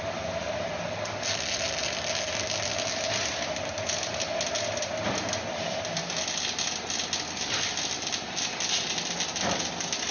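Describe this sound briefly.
Robotic MIG welding arc on carbon steel: a steady, loud hiss of the arc.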